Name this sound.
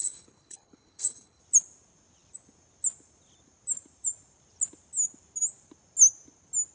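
bird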